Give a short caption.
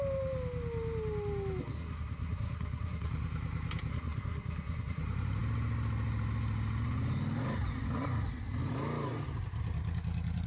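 Honda VFR800 V4 engine through a Delkevic aftermarket exhaust, idling with a few throttle blips.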